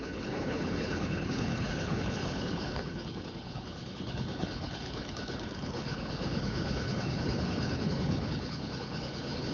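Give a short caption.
Motorboat engine running steadily, heard from on board.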